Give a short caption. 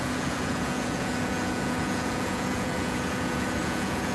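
Steady mechanical hum of a running horizontal hydraulic baler and its feed machinery, several steady tones over a dense drone.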